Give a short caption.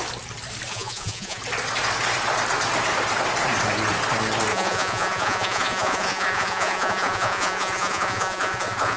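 Water splashing in a church baptistry as a person is immersed.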